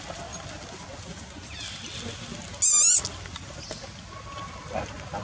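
Infant long-tailed macaque giving one short, shrill, wavering scream about two and a half seconds in.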